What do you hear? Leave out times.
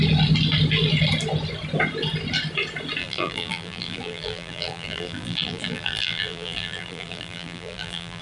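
Sliced onions frying in mustard oil in a pan, sizzling and crackling as they soften, over a steady low hum.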